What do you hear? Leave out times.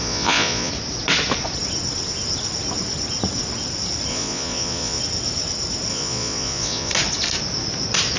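Steady, high-pitched chirring of insects, with about a dozen sharp knocks at irregular intervals, most of them in the first two-thirds.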